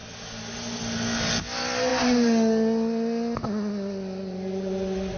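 Rally car passing at speed on a gravel stage. Its engine rises to a peak and drops in pitch as it goes by, with a hiss of thrown gravel. A single sharp crack comes about three and a half seconds in, and the engine note then carries on steadily as the car drives away.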